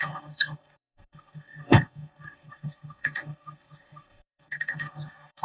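A few faint, scattered computer clicks, some coming in quick pairs like double-clicks.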